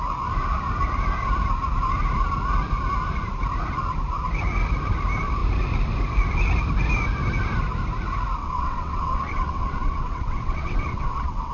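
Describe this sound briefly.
Howling storm wind: a wavering high whistle over a low rumble.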